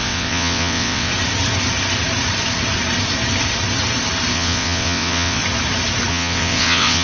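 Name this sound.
pouring water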